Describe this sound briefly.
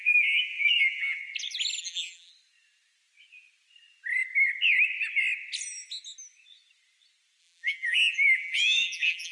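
Common blackbird singing.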